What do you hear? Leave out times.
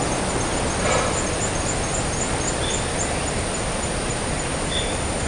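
Woodland insects trilling steadily and high.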